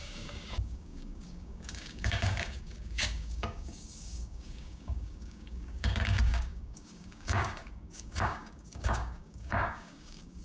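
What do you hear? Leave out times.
Chef's knife chopping garlic on a wooden cutting board.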